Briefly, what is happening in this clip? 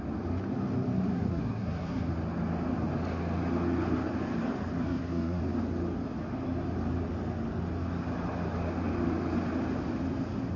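Supercharged Rotax engine of an aluminum jet boat running at speed, its pitch shifting up and down with the throttle, over the rush of water from the jet and hull.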